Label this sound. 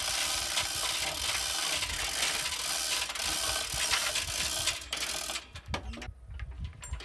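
chain hoist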